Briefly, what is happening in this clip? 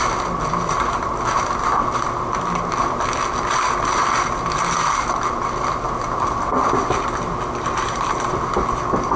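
Small plastic bags of diamond-painting drills being handled.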